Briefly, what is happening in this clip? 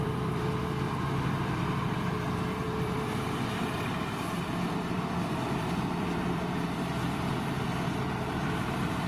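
New Holland TX65 Plus combine harvester at work harvesting barley: its engine and threshing machinery running with a steady drone and whir.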